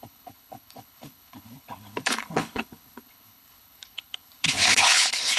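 Light taps and two sharp clicks from hand work on a cardboard trap. Then, about three-quarters of the way in, a plastic bottle of bird seed starts to rustle and rattle as it is handled, louder than anything before it.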